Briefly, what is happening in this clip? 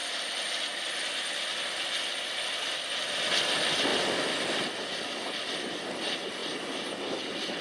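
Caterpillar Challenger 95E track tractor's diesel engine working under load while pulling a vertical tillage tool through the field, with a broad rushing noise over a steady low engine drone.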